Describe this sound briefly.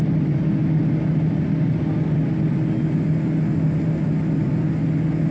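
Airliner cabin noise from a Rolls-Royce turbofan engine just outside the window: a loud, steady jet drone with a low hum held at one pitch throughout.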